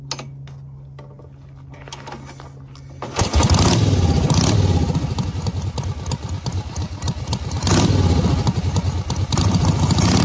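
Harley-Davidson V-twin motorcycle idling, then revving hard and pulling away about three and a half seconds in. Its engine runs loud and pulsing, dips briefly about seven and a half seconds in, then picks up again before starting to fade near the end.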